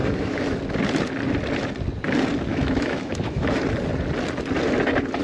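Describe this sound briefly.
Mountain bike descending a fast dirt trail: a steady rush of tyres over dirt and gravel and wind on the microphone, with many small clicks and rattles from the bike.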